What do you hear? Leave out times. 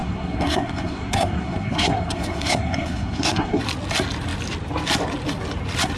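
Steel cleaver chopping green onions on a wooden chopping board.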